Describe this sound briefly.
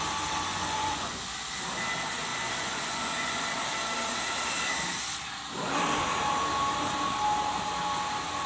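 CNC oscillating-knife fabric cutting machine running, its motors whining in steady tones over a hiss as the cutting head moves through passes.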